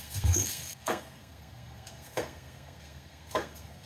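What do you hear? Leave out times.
Kitchen knife cutting garlic on a cutting board.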